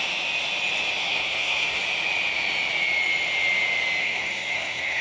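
Pratt & Whitney PW4000 turbofan engines of a parked Boeing 777-200 running with a loud steady roar and a high whine that slowly falls in pitch, as the engines spool down at the gate.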